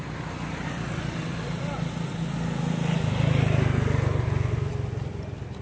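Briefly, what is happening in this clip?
A motor vehicle passing by.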